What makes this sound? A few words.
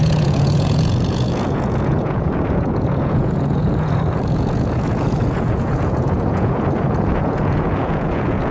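motorcycle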